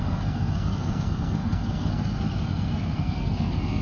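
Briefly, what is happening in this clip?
Diesel engine of a John Deere 5310 tractor driving a mounted paddy harvester, running steadily under load.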